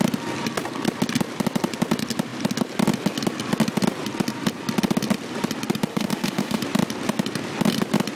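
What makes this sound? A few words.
fireworks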